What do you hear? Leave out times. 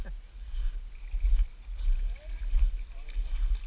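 Shallow river water splashing and sloshing around waders as people wade, with wind buffeting the microphone in uneven low gusts.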